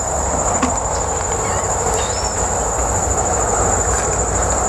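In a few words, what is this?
insects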